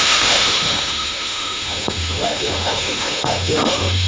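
A large pot of soup at a rolling boil over a wood fire: a steady bubbling hiss, with a sharp snap at the start and three more snaps from the burning firewood about two seconds in and twice near the end.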